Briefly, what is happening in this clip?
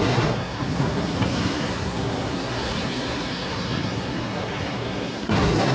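Aerial firework shells bursting overhead.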